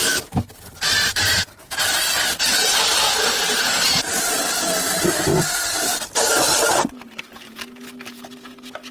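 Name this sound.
drill brush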